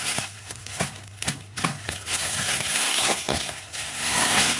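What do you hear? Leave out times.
Cardboard and sellotape being torn and crumpled by hand as a box is forced open.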